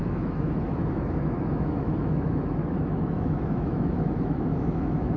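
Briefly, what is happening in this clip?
Steady drone of a moving vehicle heard from inside its cabin, an even rumble and rush with no change in level.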